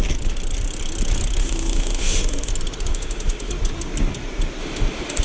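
Rear freewheel of a Carraro 062 Race road bike ticking rapidly as the rider stops pedalling and coasts, starting about halfway through and slowing near the end, over a low rumble of tyres and wind.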